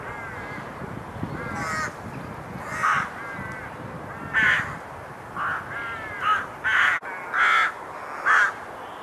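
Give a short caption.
Rooks cawing: many short calls at uneven intervals over the first two-thirds.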